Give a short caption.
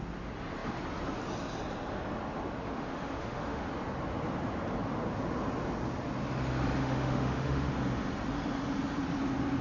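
Steady city road traffic at a busy intersection: cars, trucks and buses running past.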